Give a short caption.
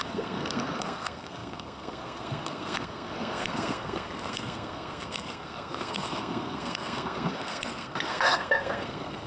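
Sea waves washing onto the beach, swelling and ebbing.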